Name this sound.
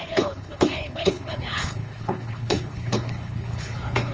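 clicks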